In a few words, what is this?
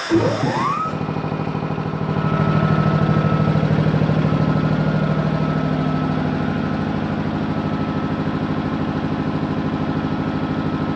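air compressor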